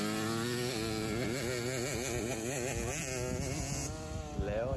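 Small engine of a child's mini motocross bike revving up and down in quick waves as it is ridden through a turn on dirt, its pitch rising and falling repeatedly.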